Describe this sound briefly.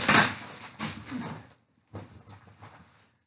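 Packing tape and cardboard flaps of a shipping box being ripped open by hand.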